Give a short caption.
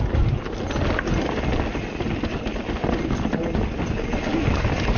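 Mountain bike rolling down a rough dirt and rock singletrack: a steady rumbling rattle of tyres, frame and components over the stones, with a few sharp knocks from bigger hits.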